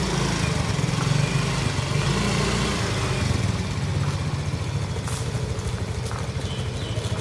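Small motor scooter engine running steadily at low speed, a fast, even low putter.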